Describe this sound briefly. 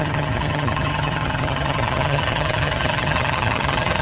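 John Deere 2420 tractor engine running with a knocking clatter, as the tractor is driven away and back.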